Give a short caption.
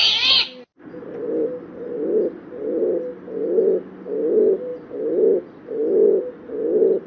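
A run of animal calls: a few sharp clicks.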